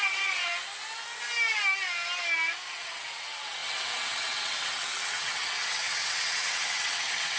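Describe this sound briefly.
Handheld orbital sander running on a solid jackfruit-wood door.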